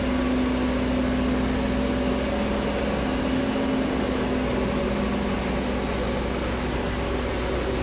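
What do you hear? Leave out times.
A crane's engine running steadily under load while it hoists a generator, its steady hum wavering slightly in pitch now and then.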